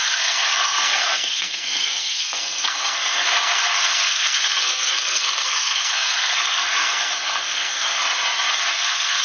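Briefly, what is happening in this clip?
Clockwork motors of wind-up tin tram toys running as the toys travel across a hard floor: a steady whirr with a few sharp clicks.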